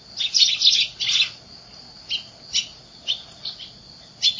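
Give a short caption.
Small birds chirping in frequent short bursts, over a faint steady high-pitched tone.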